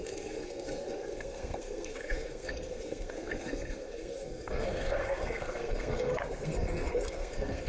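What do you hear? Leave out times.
Underwater recording.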